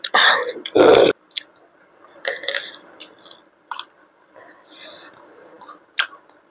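Close-miked chewing and biting of a fried chicken leg, with wet mouth sounds and sharp clicks scattered through. A loud, deep sound comes about a second in.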